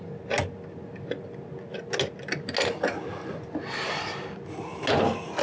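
Scattered light clicks and taps of hard plastic and metal as an all-in-one liquid cooler's pump block and tubing are handled and fitted onto the CPU mounting inside a PC case, with a brief rustling scrape about four seconds in.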